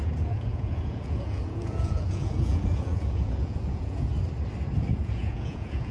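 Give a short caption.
Double-stack intermodal freight train rolling past close by, its well cars rumbling steadily over the rails, with a few faint short squeaks from the running gear.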